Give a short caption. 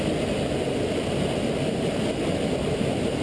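Floodwater rushing and churning over a weir, heard as a steady, muffled rumble through a GoPro's waterproof housing with the camera at and under the water surface.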